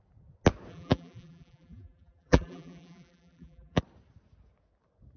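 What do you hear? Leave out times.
A 500-gram consumer firework cake firing its shots one after another.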